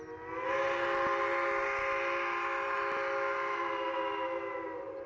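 A train horn blowing one long, chord-like blast. It starts suddenly, holds steady, then slowly fades.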